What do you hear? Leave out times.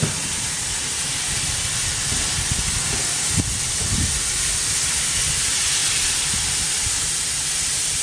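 GWR 6400-class 0-6-0 pannier tank steam locomotive No. 6412 moving slowly past and away.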